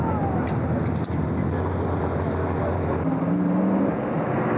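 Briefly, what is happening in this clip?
V8 stock-car engines running at speed on the track.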